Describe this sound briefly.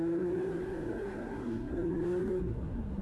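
1992 Honda CB750 Nighthawk's carburetted air-cooled inline-four running on the road through its stock exhaust without mufflers, its pitch rising under acceleration and dropping at each gear change.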